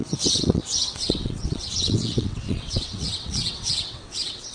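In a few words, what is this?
birds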